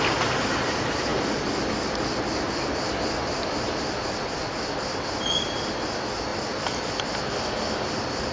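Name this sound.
scooter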